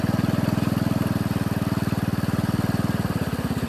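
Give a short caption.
Motorcycle engine running under way, its pitch falling and picking up again several times.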